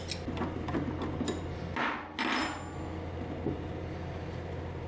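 Metal hand tools knocking and clinking on a workbench as a slide-hammer blind bearing puller and a spanner are handled, with two louder knocks about two seconds in.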